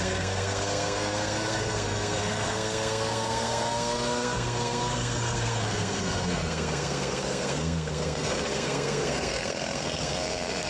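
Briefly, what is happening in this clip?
Small two-stroke engines of gas Go-ped scooters running at speed, a steady buzz with more than one engine note overlapping.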